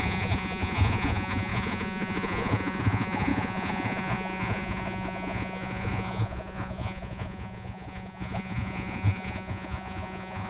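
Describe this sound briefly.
Ford 6600 tractor's three-cylinder diesel engine running under load as the tractor drives and pushes soil with a front dozer blade.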